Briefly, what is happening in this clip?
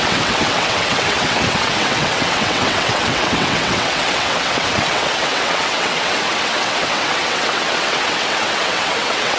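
Steady rain falling.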